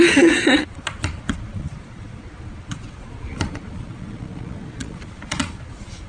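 A brief voice at the very start, then light clicks and taps of cardboard jigsaw puzzle pieces on a wooden table as pieces are picked up and pressed into place, a few scattered clicks spaced about a second apart.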